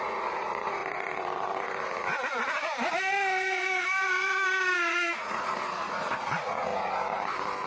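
Stihl two-stroke chainsaw running at full throttle, cutting into a large tree trunk. Its note is clear and steady about three to five seconds in and again near the end, and rougher in between.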